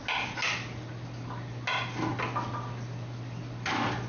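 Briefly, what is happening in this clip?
Kitchen knives knocking on plastic cutting boards as vegetables are cut: about six separate sharp knocks with a brief ring, some in quick pairs.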